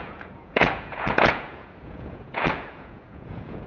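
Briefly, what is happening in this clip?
CBU-105 cluster bomb submunitions detonating over a group of target tanks.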